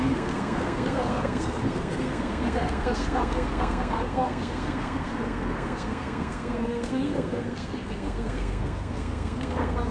Goppenstein, Umsteigen in Alpenbus in Richtung Lötschental
Umsteigen ins Lötschental, das Tal im sonnigen Wallis und mit dem besonderen Dialekt, wie Nebel alias Geifetsch, tönt schon nach Nebel nicht?
Ferden, Schweiz, 8 July 2011